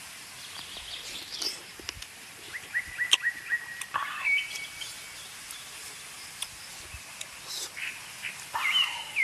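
A bird calling in runs of short, quick chirping notes, about two and a half seconds in and again near the end, with a few sharp clicks in between.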